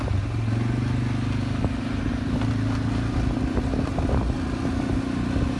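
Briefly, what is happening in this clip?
ATV engine running steadily as it is ridden over a rough, rocky trail.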